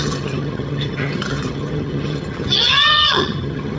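A single high-pitched wordless vocal cry, like a drawn-out "ooh", about three seconds in, rising and then falling in pitch. Before it there are faint crackles of potato chips being crunched.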